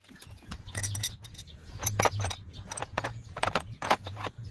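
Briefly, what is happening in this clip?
Hand tools and steel suspension hardware being handled.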